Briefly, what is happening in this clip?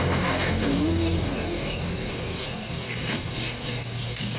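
Bread-coated tuna pies deep-frying in hot oil in a stainless steel pan, a dense crackling sizzle, as metal tongs turn the pieces and lift them out.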